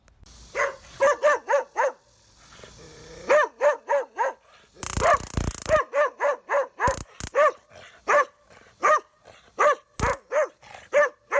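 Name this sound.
dog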